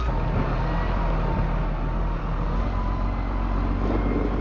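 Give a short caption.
Tractor engine running steadily.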